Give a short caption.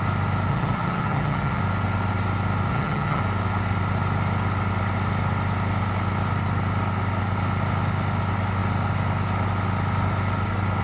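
An engine idling steadily at an unchanging speed.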